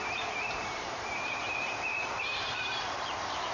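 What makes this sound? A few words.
bird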